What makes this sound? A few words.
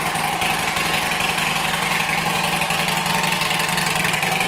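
motorcycle engine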